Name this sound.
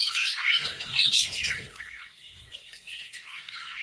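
budgerigar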